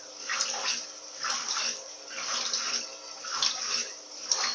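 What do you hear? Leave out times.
Electrolux Turbo Economia 15 kg top-loading washing machine spinning a heavy load on its spin cycle, with water being flung out of the basket and draining.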